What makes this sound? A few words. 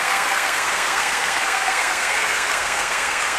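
applause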